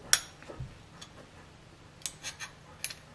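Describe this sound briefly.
Light clicks and knocks of small plastic and metal parts being handled: a phone clamp taken off the gimbal and its pieces fiddled with.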